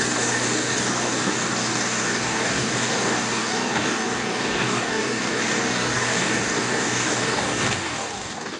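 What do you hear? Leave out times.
TYM T264 compact tractor's diesel engine running steadily under load, driving a 5-foot PTO rotary tiller through wet, root-filled soil. It is a heavy load for a 24.8 horsepower tractor with about 20 horsepower at the PTO.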